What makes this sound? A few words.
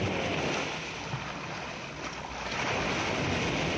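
waves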